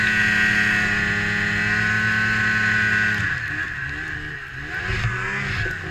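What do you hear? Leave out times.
Ski-Doo MXZ 600 snowmobile's two-stroke engine running under throttle, working through deep powder snow, its pitch wavering up and down.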